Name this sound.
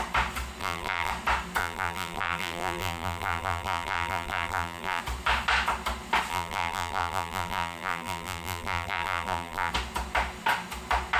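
clicking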